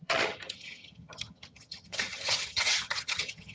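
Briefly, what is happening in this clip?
A sealed Upper Deck Premier hockey card box being torn open by hand.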